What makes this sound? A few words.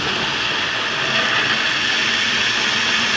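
water jet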